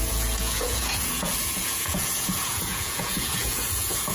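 Ground chicken and onions sizzling in a ceramic-lined nonstick pot while a wooden spoon stirs and scrapes through them, with irregular light knocks of the spoon against the pot, the sharpest about one and a half seconds in. The meat is being browned before the other sauce ingredients go in.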